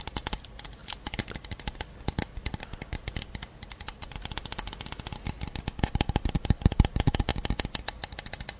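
Fingernails tapping and scratching on a pump-top cosmetic bottle held close to the microphone: a dense, irregular run of light clicks that grows louder between about five and a half and seven and a half seconds in.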